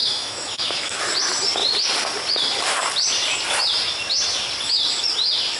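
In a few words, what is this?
bird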